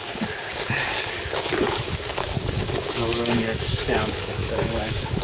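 Footsteps on farm soil, a scatter of soft irregular steps, with faint voices in the background.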